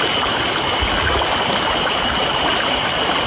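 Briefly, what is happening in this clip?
Shallow mountain stream running over rocks and pebbles, a steady babble of flowing water.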